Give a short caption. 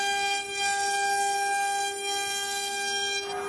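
CNC router spindle running at speed with a steady high whine.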